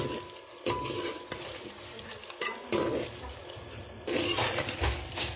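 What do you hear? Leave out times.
Steel ladle stirring chicken in a metal pot, scraping and clinking against the pot in irregular knocks, over the sizzle of the chicken being fried in oil and masala.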